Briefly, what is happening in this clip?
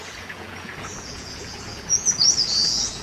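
Birds chirping and singing, with a few loud chirps, over the steady rush of a small babbling stream.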